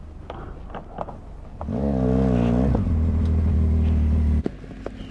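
Motorcycle engine, a BMW R1200GS boxer twin, swelling in loudly about one and a half seconds in with a wavering rise and fall in pitch, then running steadily before cutting off abruptly near the end.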